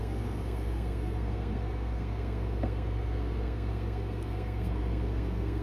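A steady low rumbling hum, with a faint click about two and a half seconds in.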